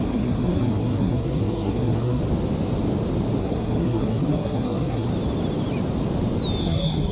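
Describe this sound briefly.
Steady noise of wind on the microphone and ocean surf, with many short, high seagull calls scattered through it.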